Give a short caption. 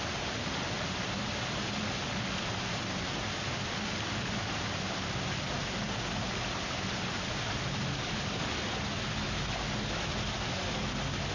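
Small rock waterfalls pouring steadily into a swimming pool, a constant rush of falling water.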